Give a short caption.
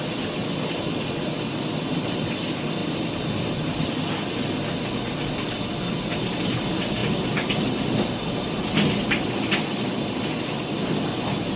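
Shower spray running steadily onto a person and a tiled stall, an even hiss of falling water.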